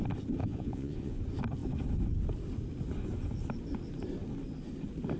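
Mountain bike being ridden over a rough, muddy trail: wind buffeting the microphone over a low rumble of tyres and drivetrain, with scattered knocks and rattles, a little louder about one and a half seconds in. The chain is running dry; the rider says it needs oil.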